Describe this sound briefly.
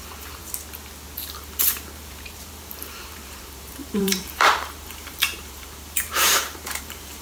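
Close-up eating sounds: chewing, with scattered sharp clicks and taps from a plastic fork in a foil tray of seafood rice and crab.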